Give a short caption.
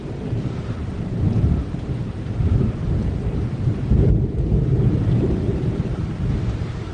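Thunder rumbling.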